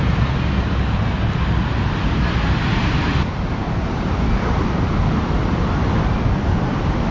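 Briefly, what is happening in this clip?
Ocean surf breaking on a beach, mixed with wind buffeting the microphone.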